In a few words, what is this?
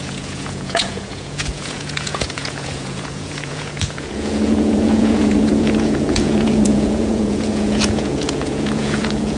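knife batoning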